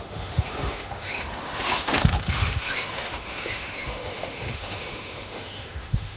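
Stock Tamiya RC cars with brushed 540 motors, running on 2S LiPo over dirt and grass: high motor and gear whine with tyres scrabbling. It is loudest about two seconds in, as one car passes close.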